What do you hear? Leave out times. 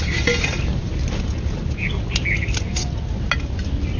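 Thin plastic bag rustling and crinkling on and off as it is untied and handled.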